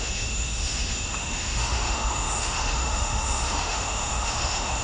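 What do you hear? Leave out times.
Night chorus of crickets and other insects: steady high trills.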